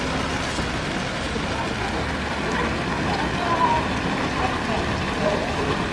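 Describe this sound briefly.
Fountain jets splashing steadily into a pool, an even rush of falling water, with faint voices of passers-by underneath.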